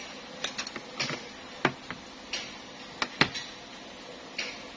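Irregular light clicks and knocks of hands working the window glass and rubber seal in an Isuzu Forward truck's cab door, with two sharper knocks about two and nearly three and a half seconds in, over a steady low hum.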